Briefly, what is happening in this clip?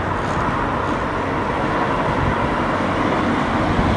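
Steady engine and traffic noise, an even hum and rumble with no distinct events.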